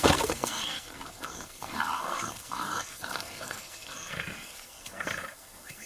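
A loud thump at the start, then a series of short, breathy animal grunts, one or two a second.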